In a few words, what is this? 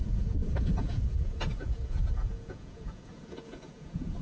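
hand tools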